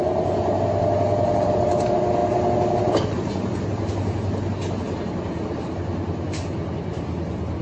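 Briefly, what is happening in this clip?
Colormaq LCA12 top-loading washing machine turning its basket.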